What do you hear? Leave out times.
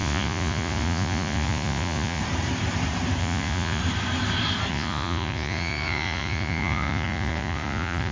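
Theme-park ambience beside a steel launched roller coaster.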